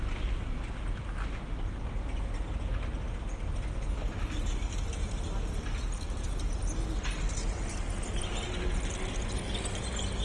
Berlin: Vermessungspunkt Maybachufer / Bürknerstraße - Klangvermessung Kreuzkölln ::: 15.06.2012 ::: 02:32